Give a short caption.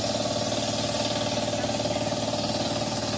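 Walk-behind hand tractor's engine running steadily under load as it plows a flooded rice paddy, with a fast, even chugging.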